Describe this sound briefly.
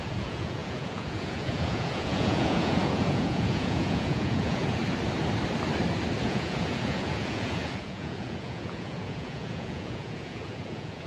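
Sea surf breaking and washing over a rocky shore, a steady rush of waves.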